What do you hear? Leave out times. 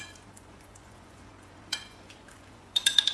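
Metal spoon clinking against a glass baking dish while liquid cheese is spread over flatbread: scattered short, ringing clinks.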